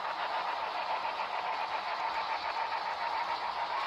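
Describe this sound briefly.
Engine sound from an HO-scale model locomotive's DCC sound decoder, a steady, quickly pulsing chugging played through a small onboard speaker, thin and with little bass.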